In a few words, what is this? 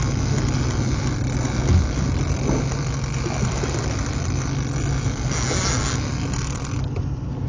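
fishing reel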